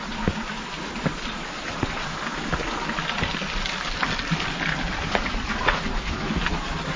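Small waterfall splashing onto rocks: a steady rush of falling water with many short, sharp splashes and drips scattered through it.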